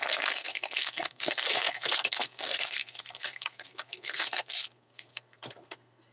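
Plastic wrapper of a 2012 Topps Series 1 baseball card pack crinkling and tearing as it is ripped open. The crackle stops about four and a half seconds in, followed by a few faint ticks.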